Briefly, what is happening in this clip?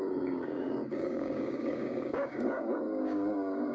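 German Shepherd dog growling low and steadily, with a few sharp knocks. It is heard through a television's speaker.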